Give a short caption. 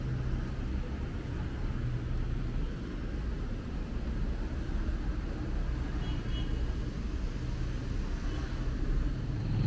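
Street traffic with a steady low rumble.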